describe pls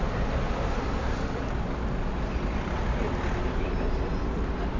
Soundscapes > Urban
Recorded 13:45 02/06/25 In front of a long building with different stores is this large parking lot. Shoppers arrive and park, walk in with their cart, or exit the stores and drive away. Mostly cars but a bit away is also a road with other traffic. It’s a bit windy this day. Zoom H5 recorder, track length cut otherwise unedited.